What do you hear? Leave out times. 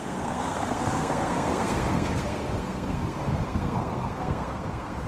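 Wind buffeting the microphone.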